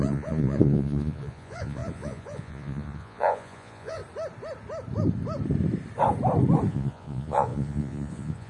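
A dog yapping in runs of short, evenly spaced yips, about three a second, with a few sharper single barks. Gusts of wind rumble low on the microphone now and then and are the loudest sound.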